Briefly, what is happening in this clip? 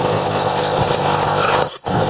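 Scroll saw running, its number 5 Pegas modified-geometry blade making a bevel cut through cherry wood: a steady buzzing drone with a hum.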